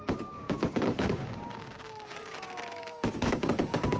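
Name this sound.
fireworks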